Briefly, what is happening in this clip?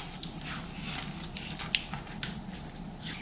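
Electrical tape being pulled off the roll and wrapped around a plastic fly swatter handle: many short, irregular crackles and rips.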